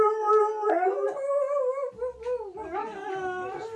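A dog howling in one long, wavering howl that carries on with only brief breaks, its pitch drifting up and back down.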